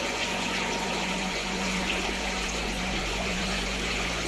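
River water rushing steadily, an even unbroken wash of sound with a low steady hum underneath.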